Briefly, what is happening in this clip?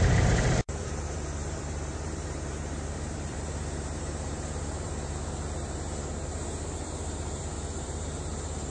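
An engine running steadily at one constant speed, a low even hum.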